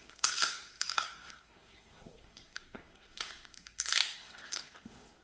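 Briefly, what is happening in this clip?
Snow crab leg shells cracking and snapping in the hands, with wet sucking and chewing as the meat is eaten.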